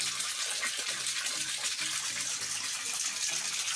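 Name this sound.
running water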